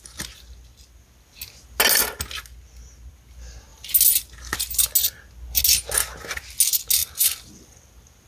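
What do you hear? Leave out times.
Korean 500-won cupronickel coins clinking against one another as they are picked up one by one and sorted by hand. The clinks come irregularly, singly and in short flurries, with a few brief pauses.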